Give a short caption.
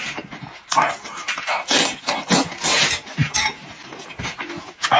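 Close-up eating sounds: a man chewing and slurping mouthfuls of rice and dried chilies, with a metal spoon clinking and scraping against a ceramic bowl in sharp clicks throughout.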